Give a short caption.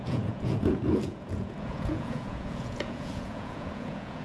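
Objects being handled and moved about on a tabletop.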